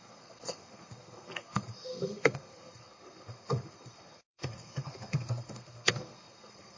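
Computer keyboard typing, faint: scattered keystrokes in short, irregular runs, with a brief cut to dead silence about four and a half seconds in.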